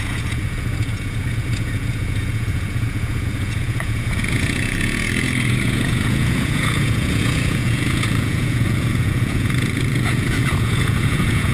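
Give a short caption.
Quad bike engines running at idle.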